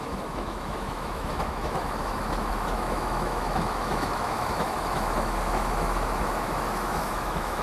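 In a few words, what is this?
train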